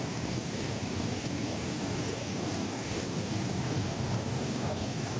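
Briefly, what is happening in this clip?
Waterfall rushing, a loud steady noise without breaks.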